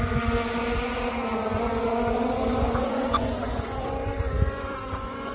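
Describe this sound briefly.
A motor running at a steady high speed.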